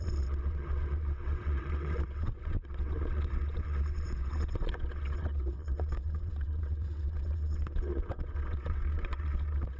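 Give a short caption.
Heavy wind rumble and rattling from a bike-mounted action camera on a mountain bike riding over dirt singletrack, with frequent knocks from bumps in the trail.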